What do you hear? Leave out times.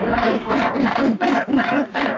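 Northern gannet colony calling.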